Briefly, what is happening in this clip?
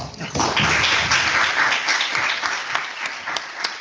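Audience applauding: a dense round of clapping that thins out into scattered single claps and fades.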